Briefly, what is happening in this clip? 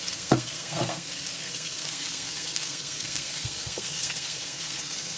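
Dried yellow croaker (gulbi) sizzling in an oiled pan: a steady frying hiss.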